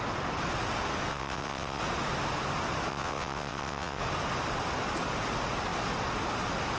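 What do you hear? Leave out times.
NASA Space Launch System five-segment solid rocket booster firing on a horizontal static test stand: a steady, unbroken roar of rocket exhaust, heavy in the low end.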